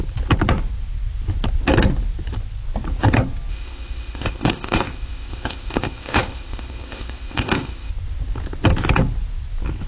Sound effects > Vehicles
Ford 115 T350 - Gearstickwav
Mono, Ford-Transit, France, 2025, FR-AV2, Tascam, Ford, T350, August, 2003-model, Vehicle, A2WS, 2003, Single-mic-mono, Van